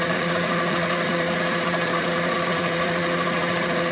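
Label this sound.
lathe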